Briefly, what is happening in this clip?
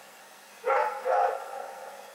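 A dog barking in pairs.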